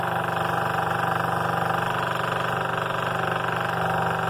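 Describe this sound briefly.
Scroll saw running with a non-reverse tooth blade cutting through a thick block of cedar: a steady motor hum under the blade's continuous rasp, unchanging throughout.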